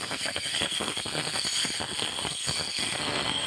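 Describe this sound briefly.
Small angle grinder fitted with a toothed wood saw blade cutting into a wooden plank. As the blade bites in, the grinder's steady whine gives way to a dense, rapid rasping chatter that continues throughout.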